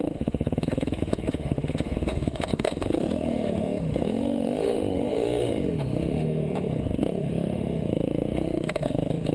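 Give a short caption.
Dirt bike engine at race pace, its pitch rising and falling with throttle and gear changes, along with rattle from the rough trail.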